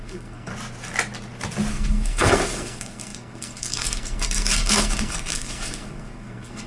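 Basketball trading card pack wrapper being torn open and crinkled by hand, in irregular crackles with the sharpest about two and a half and five seconds in.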